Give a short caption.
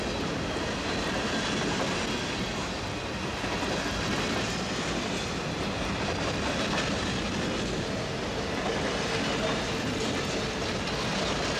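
Freight cars of a long mixed freight train rolling past close by: a steady rumble and clatter of steel wheels on the rails.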